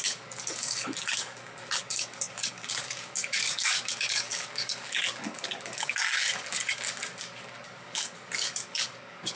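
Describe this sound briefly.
Clear plastic trading-card wrapping and sleeves being handled and peeled open, crinkling in quick, irregular crackles.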